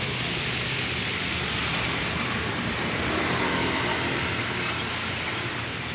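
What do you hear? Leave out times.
Street ambience: steady traffic noise from passing cars.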